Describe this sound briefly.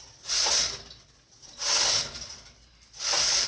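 Manual chain block worked by hand.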